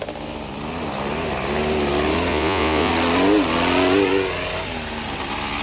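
Off-road race car's engine revving as the car drives over rough grassland, its pitch rising and falling. It grows louder up to about four seconds in, then eases off.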